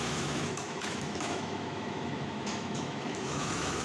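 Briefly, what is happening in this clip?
Brother 814 buttonhole sewing machine running on test.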